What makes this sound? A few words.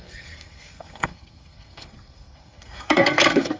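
pots and pans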